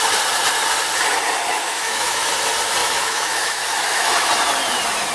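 500-watt AEG electric drill spinning a thin grinding disc on an arbor mandrel with no load, its motor running with a steady whine. About four seconds in, the pitch starts to fall and the sound tapers off as the drill winds down.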